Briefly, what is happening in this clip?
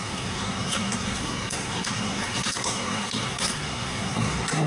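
Light clinks and taps of a ladle and spoon against a cooking pot and bowl while food is served at the table.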